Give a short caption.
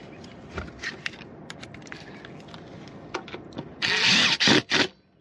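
A Ryobi ONE+ brushless cordless driver runs in bolts on the engine's timing cover in short trigger pulses, in two groups.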